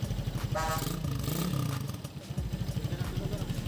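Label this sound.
motorcycle engine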